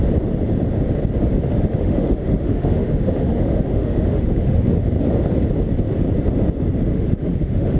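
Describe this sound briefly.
Wind buffeting the microphone of a helmet camera on a BMW F750GS motorcycle riding steadily at road speed, with the bike's engine running beneath it; the noise stays steady throughout.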